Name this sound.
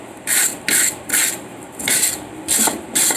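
wire brush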